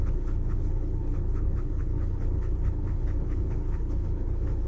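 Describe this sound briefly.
Fine-tipped marker pen scratching quick short hatching strokes on sketchbook paper, in runs of rapid strokes, over a steady low hum.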